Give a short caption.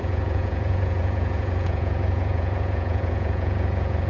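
Fishing boat's engine running steadily, a low, even hum that does not change.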